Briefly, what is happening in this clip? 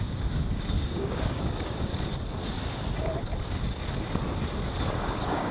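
Wind buffeting an action camera's microphone on a fast ski descent.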